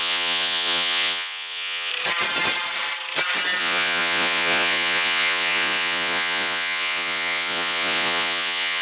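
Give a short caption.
A 4.5-inch angle grinder with a diamond blade spins up and cuts a slit through a steel framing track, making a loud, steady grinding hiss.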